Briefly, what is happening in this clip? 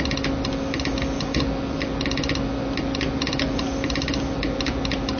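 Hand-operated straight Morse key being keyed, its contacts clicking in quick irregular groups as code is sent.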